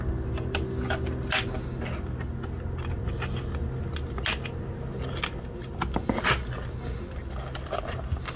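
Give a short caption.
Handling noise of a plastic drinking bottle and a plastic clip holder being fitted together by hand: scattered clicks, taps and short crinkles of plastic, a few of them sharper.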